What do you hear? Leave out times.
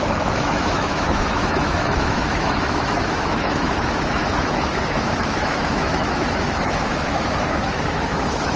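Stormwater runoff rushing down a riprap-lined drainage channel, churning as it pours over the rocks into a rock-lined basin. It is a steady, even rush of water.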